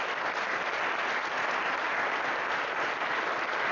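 Lecture-hall audience applauding, steady sustained clapping.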